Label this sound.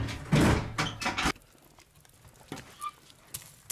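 water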